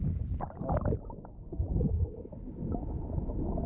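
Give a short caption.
Wind and water noise.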